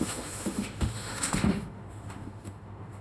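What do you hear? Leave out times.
A wipe rubbed back and forth over a pebble-grain leather handbag, working in leather conditioner: a steady scratchy rubbing. Two sharp knocks from handling the bag come through.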